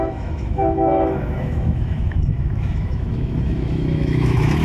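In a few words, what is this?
train horn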